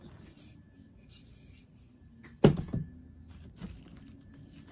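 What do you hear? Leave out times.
Hands handling craft pieces on a glass-topped table.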